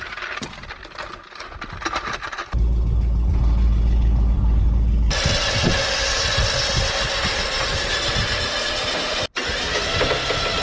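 Engine running steadily, with abrupt jumps in the sound about 2.5 and 4.5 seconds in and a brief dropout near the end.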